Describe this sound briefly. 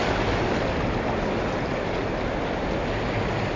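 Steady wash of small waves lapping against the boulders of a rock breakwater.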